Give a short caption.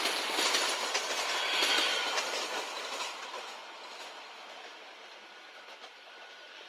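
Regional electric multiple unit running in along the platform past the listener.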